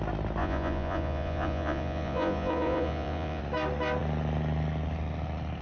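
Multi-tone train horn on a green-and-white Peterbilt concrete mixer truck, sounded in short chord blasts: three quick toots about two and a half seconds in and two more near four seconds, with fainter ones before them. Under the horn, the truck's diesel engine runs steadily as the truck moves off.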